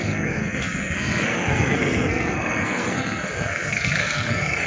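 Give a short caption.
Road traffic: the steady rumble of cars and motorcycles driving past, swelling and fading as vehicles go by.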